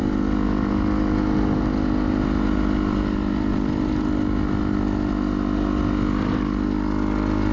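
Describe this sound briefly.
An engine running steadily at an even speed.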